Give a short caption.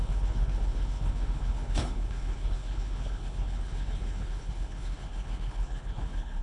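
Jaguar XJS V12 engine running at a low, steady idle, one bank of its cylinders without compression.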